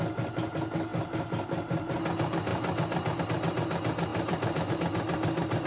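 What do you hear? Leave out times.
CNY E960 portable computerised embroidery machine stitching a design.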